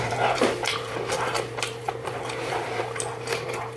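A person chewing a mouthful of boiled, spicy-seasoned shrimp close to the microphone: scattered soft wet clicks and smacks.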